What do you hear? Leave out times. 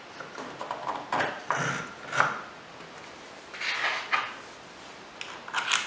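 Light handling sounds of a plywood stop block being fitted to a sled's T-track fence: wood knocking and sliding on wood, with small metallic clicks from the bolt and washer as they are pushed through and fastened.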